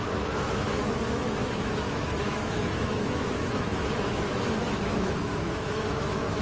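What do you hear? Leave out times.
Many honeybees buzzing as they fly in and out of a hive entrance: a steady, dense hum of many overlapping wingbeat tones drifting up and down in pitch, the sound of busy foraging traffic.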